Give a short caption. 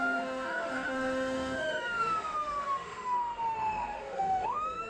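Fire truck sirens wailing, several at once.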